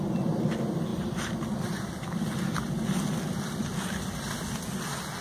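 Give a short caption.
Steady low wind rumble on the microphone.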